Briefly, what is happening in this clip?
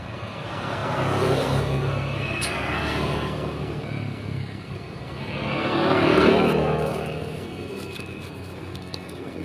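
Motor vehicles passing one after another on a nearby road, each engine swelling and fading.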